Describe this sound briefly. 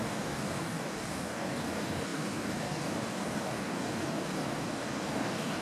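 Whitewater rapids of the Merced River rushing over granite boulders: a steady, unbroken rush of water noise.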